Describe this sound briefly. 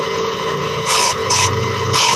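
Electric bench grinder running with a steady hum while a long steel knife blade is pressed against its abrasive wheel in repeated passes.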